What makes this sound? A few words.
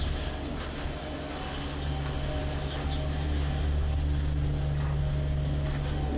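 construction machinery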